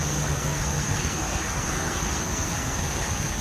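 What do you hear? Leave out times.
Steady high-pitched drone of a late-summer insect chorus, over a low background rumble.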